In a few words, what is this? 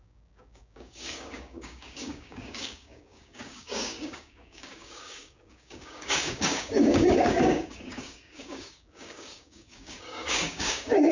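man's voice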